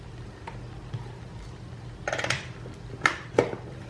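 Power cord of a mini waffle maker being handled and its plug pushed into a wall socket: a few sharp clicks and knocks about two and a half to three and a half seconds in, over a low steady hum.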